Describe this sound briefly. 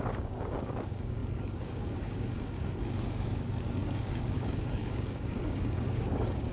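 ATV engine running steadily at an even, low speed.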